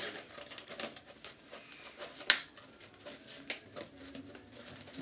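Plastic soda-bottle rocket parts handled by hand: a brief rustle and scrape at the start, then a single sharp click about two and a half seconds in, with a few lighter ticks after it.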